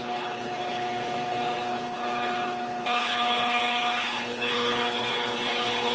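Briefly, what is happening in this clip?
CNC milling machine's spindle and end mill cutting solid aluminium: a steady whine made of several held tones.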